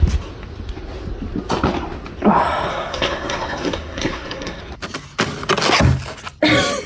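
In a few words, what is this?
cat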